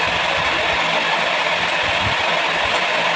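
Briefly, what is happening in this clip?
Steady mechanical drone of a running machine: a low hum under an even hiss, unchanging throughout.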